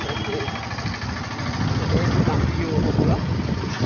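Motorcycle running along the road, a steady low rumble of engine and wind on the microphone that grows louder about halfway through, with a voice talking over it.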